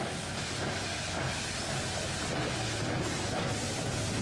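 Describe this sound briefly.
A small Porter saddle-tank steam locomotive working hard up a grade running light: a loud, steady hissing of exhaust and escaping steam.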